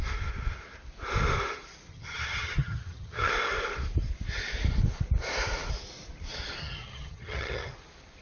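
A cyclist breathing hard from the effort of climbing, a loud breath about once a second, with wind rumbling on the microphone.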